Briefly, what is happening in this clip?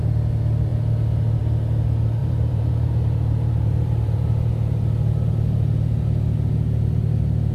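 Single-engine piston airplane's engine and propeller running steadily in level cruise, heard from inside the cockpit as an even, unchanging drone.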